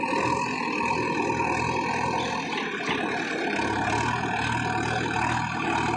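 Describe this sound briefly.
JCB 3DX backhoe loader's diesel engine running under load as the machine pushes soil through mud with its front loader bucket.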